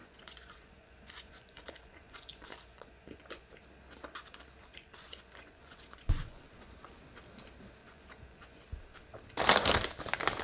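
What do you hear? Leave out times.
A person biting and chewing crunchy fried food: scattered crunches and chewing sounds.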